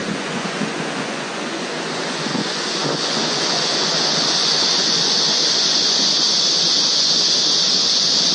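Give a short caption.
Steady rushing of a small forest stream.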